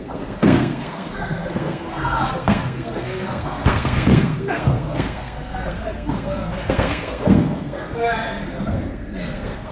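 Foam boffer weapons striking shields and bodies in sparring: four dull thuds, one or two seconds apart, with voices in the background, echoing in a large hall.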